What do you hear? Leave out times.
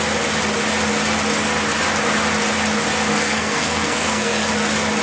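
Bicycle on an indoor turbo trainer: the rear tyre spinning against the trainer's roller as the rider pedals, making a steady whirring hum with a constant tone.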